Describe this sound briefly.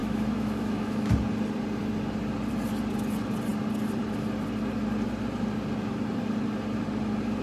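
Steady low mechanical hum running unchanged.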